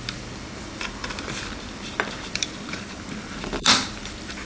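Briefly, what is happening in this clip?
Handling noise from a bare circuit board and its plugged-in cables: scattered short clicks and knocks as fingers touch the board, its buttons and its connectors.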